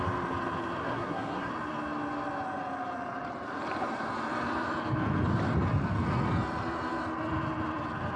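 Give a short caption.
Sur-Ron electric dirt bike's motor and drivetrain whining while riding.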